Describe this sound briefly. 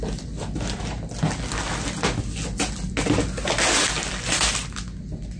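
Cardboard kit box and plastic packaging being opened and unpacked by hand: irregular rustling and plastic crinkling, with scattered sharp taps and knocks.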